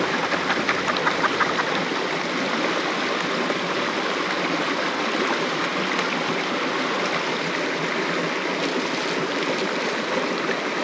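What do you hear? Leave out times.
Creek water rushing steadily.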